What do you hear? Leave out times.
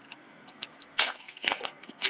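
A 2013-14 Panini Titanium hockey card pack wrapper being torn open and crinkled as the cards are slid out.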